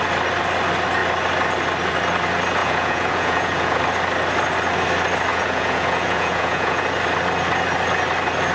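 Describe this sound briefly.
Borewell drilling rig running steadily, its engine noise mixed with a constant rush of water and mud slurry blowing out of the borehole.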